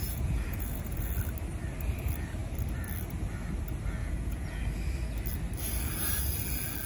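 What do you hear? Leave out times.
Wind rumbling on the microphone, with a bird giving short calls over and over throughout.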